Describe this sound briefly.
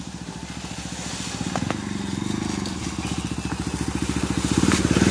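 Motorcycle engine working hard on a rough dirt track, growing steadily louder, with a few knocks and crunches from the ground.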